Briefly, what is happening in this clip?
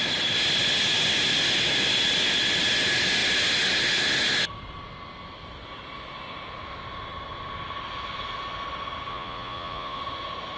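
F-35 Lightning II jet fighter's single turbofan engine running: a steady high whine over a roar.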